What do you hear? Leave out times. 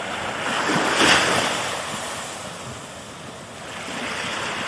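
Ocean surf breaking and washing in.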